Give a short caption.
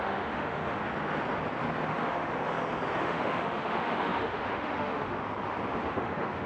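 Wind rushing over the microphone of a camera on a moving bicycle, mixed with the steady noise of city traffic: car engines and tyres on the road.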